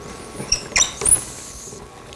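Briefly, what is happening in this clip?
Metal clamp being fitted and tightened on a wooden molding: scattered clicks and knocks.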